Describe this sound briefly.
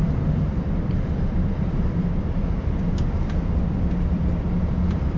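Volvo FH540 truck's 13-litre inline-six diesel running at a steady cruise, a low, even drone with a constant hum tone and road noise.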